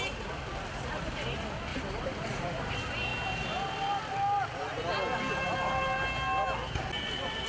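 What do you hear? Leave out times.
Noisy street crowd din.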